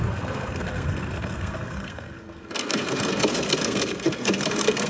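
A low rumble, then from about halfway in an electric anchor windlass hauling the anchor chain aboard, a rapid mechanical clatter of chain links running over the gypsy.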